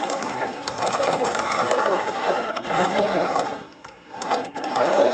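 Reciprocating saw (Sawzall) cutting a sheet-metal street sign, running in two stretches with a short break about four seconds in.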